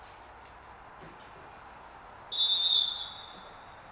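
Referee's whistle blown once for kick-off: one long, shrill blast starting about two and a half seconds in and lasting just over a second.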